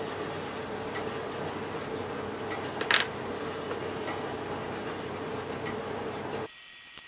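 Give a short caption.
Hand tools scraping and digging through oil-bonded casting sand as a mould is broken open, with scattered sharp knocks.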